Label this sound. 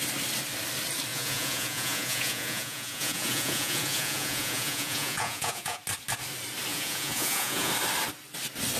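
water tap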